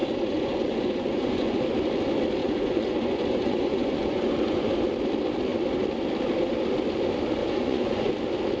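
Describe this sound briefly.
Steady rushing noise of wind over a helmet-mounted camera mixed with a classic luge board's wheels rolling on asphalt at speed during a downhill run.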